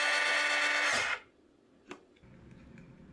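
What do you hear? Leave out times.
JP Hobby electric retract actuator's small geared motor whining as it swings a 3D-printed A330 main landing gear bogie up and down.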